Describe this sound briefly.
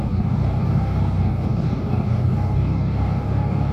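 Outboard motors running steadily at speed: the motorboat's own engine close by and a 4 hp outboard pushing a canoe. A steady low hum with a fainter whine above it that wavers a little in pitch.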